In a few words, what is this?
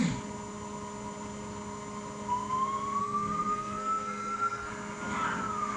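siren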